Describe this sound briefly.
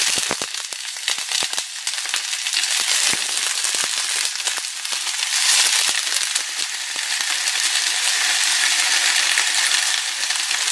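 Green beans sizzling and crackling in hot olive oil in a ceramic-coated frying pan.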